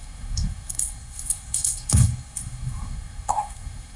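Small plastic building bricks clicking as they are handled and pressed together: a handful of faint, sharp clicks, the loudest about two seconds in.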